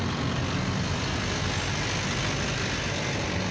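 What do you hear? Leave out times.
Steady outdoor street noise of vehicle engines running.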